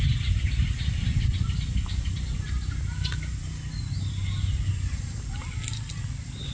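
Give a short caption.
A few short macaque calls.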